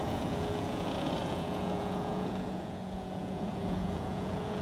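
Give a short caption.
Case TV450 compact track loader's diesel engine running steadily under load as the machine pushes and grades dirt, its pitch shifting a little now and then.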